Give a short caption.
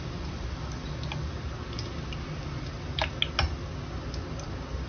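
Sweet potato leaf and tofu fritters frying in hot oil in a pan: a steady sizzle with scattered crackles and pops. A few sharper clicks come as metal tongs lift the fritters out.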